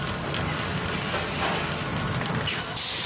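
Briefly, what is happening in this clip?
Tyre building machine running.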